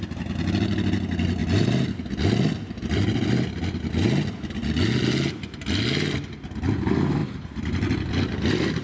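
A lifted off-road truck's engine revving up again and again, about once a second, each rev rising in pitch as it drives.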